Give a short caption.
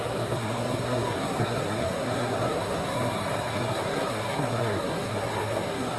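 Standard Modern 1660-C 17-inch lathe, driven by a 7.5 hp motor.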